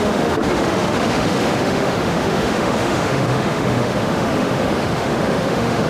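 Steady rush of wind over the microphone and the wind-rippled pond, with a single brief tick about two-thirds of half a second in.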